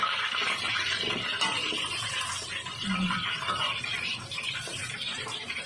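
Chicken pieces deep-frying in hot oil in a wok: a steady sizzle with small crackles and pops.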